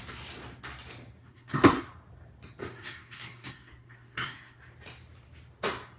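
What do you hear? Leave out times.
Irregular rustling and scraping stretches broken by a few short knocks, as things are handled off camera in a small room.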